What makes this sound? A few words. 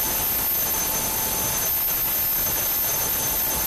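gas turbine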